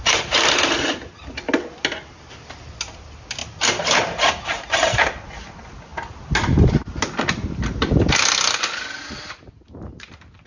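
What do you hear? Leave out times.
Cordless impact wrench hammering lug nuts loose on a vehicle's rear wheel. Shorter, uneven bursts come first.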